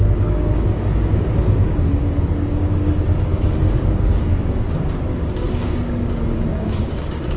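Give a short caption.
Scania K230UB city bus heard from inside the saloon: its diesel engine and driveline drone over a steady low rumble.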